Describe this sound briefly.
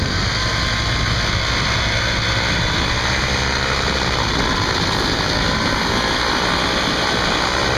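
Paramotor engine and propeller running, the pitch rising and falling with the throttle, mixed with wind rushing over the microphone.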